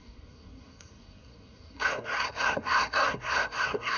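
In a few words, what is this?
hand saw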